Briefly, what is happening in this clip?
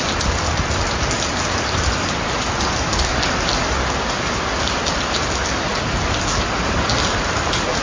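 Steady rain falling, with scattered sharp ticks of single drops striking nearby.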